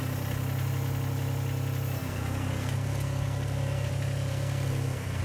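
Aquatic weed harvester work boat's engine running steadily at about a third throttle while the loader bucket is raised. Its note dips briefly about halfway through and shifts lower near the end.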